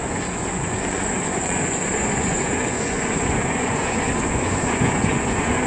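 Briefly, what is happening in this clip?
E-bike tyres rolling over the planks of a wooden boardwalk bridge, a steady low rumble.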